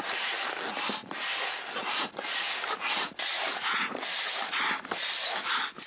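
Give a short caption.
Bellows foot pump being stepped on to inflate a PVC inflatable dinghy.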